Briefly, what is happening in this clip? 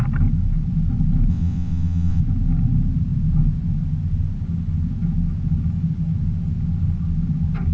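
Small boat's motor running steadily with a low rumble as the boat moves.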